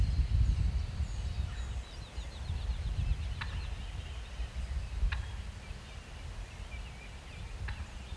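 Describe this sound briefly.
Wild turkey gobbler gobbling now and then, with songbirds chirping, over a low, uneven rumble of wind on the microphone.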